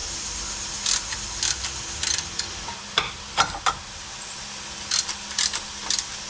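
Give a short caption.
Ratchet wrench being worked on an alternator bracket bolt of a Pontiac 350 engine.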